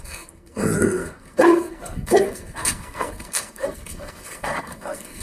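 Boerboel puppy making three short, loud calls during play, about half a second in and then in quick succession, followed by scattered sharp clicks.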